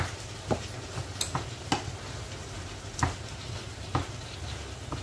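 Wooden spatula knocking and scraping against a frying pan while stirring minced meat and chopped onions: a string of light, irregular knocks.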